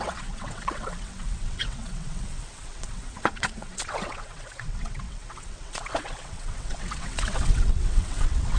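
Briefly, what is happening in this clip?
Hands splashing and sloshing in shallow muddy water while grabbing fish from the mud, with many short sharp splashes and slaps.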